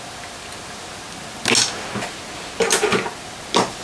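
Small clicks and knocks from handling things on a hobby desk: a sharp clatter a little under two seconds in, a short rattle of several ticks about a second later, and one more click near the end.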